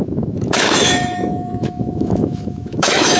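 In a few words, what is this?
rifle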